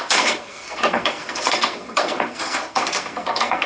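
Small hydraulic trolley jack being pumped to raise the front of a mini motorcycle: a series of short mechanical clunks and creaks, about two a second.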